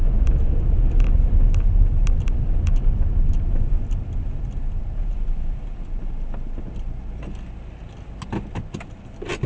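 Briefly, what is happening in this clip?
Car heard from inside the cabin.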